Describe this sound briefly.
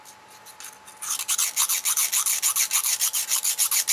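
Emery board rubbed in quick back-and-forth strokes across the wire ends on a model train's circuit board, filing them down almost flush.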